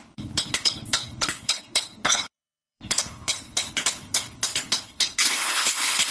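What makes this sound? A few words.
hammer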